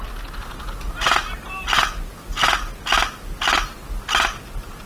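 G&G ARP 9 airsoft electric gun fired in six short trigger pulls about half a second apart, each a quick rattle of the gearbox cycling. The gun has feeding problems.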